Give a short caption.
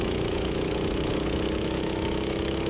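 Rental go-kart engine running hard under throttle, heard on board over a steady rushing noise.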